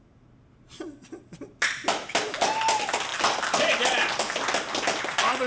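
Audience applause: a few scattered claps about a second in, then a burst of dense clapping from about two seconds, with a cheer rising over it.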